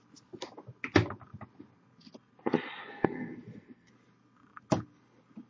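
Small plastic paint dropper bottle and miniature being handled at a table: scattered light clicks and taps, a louder knock a little over a second in, a brief scraping rustle around the middle, and a sharp click about five seconds in.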